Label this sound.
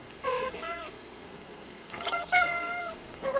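cat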